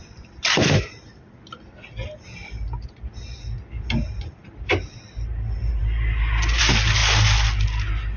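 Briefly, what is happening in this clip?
Hand work on washing-machine wiring with a crimping plier and push-on wire connectors.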